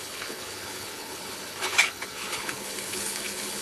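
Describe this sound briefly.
Chopped onions sizzling in hot oil in a pressure cooker, a steady frying hiss.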